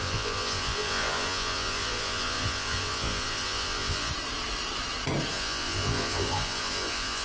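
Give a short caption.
Bathroom sink faucet running steadily into the basin.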